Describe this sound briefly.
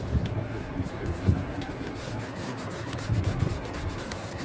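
A cloth pad rubbed briskly back and forth over a tooled leather belt, working dark colour into the leather.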